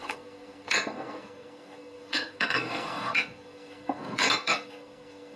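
Glass bowls knocking and clinking against each other and on a wooden tabletop as they are slid aside by hand: a handful of sharp clinks spread over a few seconds, two close together near the end.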